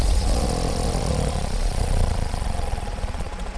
Sound effects > Objects / House appliances
Recorded using a Zoom H1N, using a fidget spinner close to a compressor mic, picking up darker frequencies.
whirl, fidget, spin